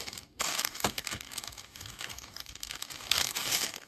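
Packaging crinkling and rustling as jewelry is handled, starting about half a second in, with a few sharp clicks through it.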